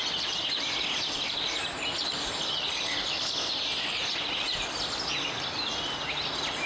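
Several songbirds singing and calling together: a dense, overlapping mix of short chirps, trills and whistled glides that goes on throughout.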